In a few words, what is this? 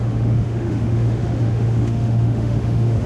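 boat engine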